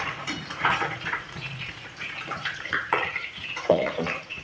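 Small fish in hot oil in an iron kadhai, sizzling and crackling faintly. A metal ladle scrapes against the pan about three and four seconds in as the fried fish are scooped out.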